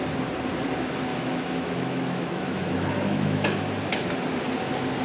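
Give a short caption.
Steady mechanical hum and air noise of a station ticket hall.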